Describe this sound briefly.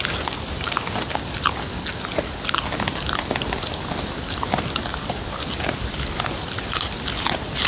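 A dog crunching and chewing a piece of Korean melon (chamoe) peel, in irregular crisp bites.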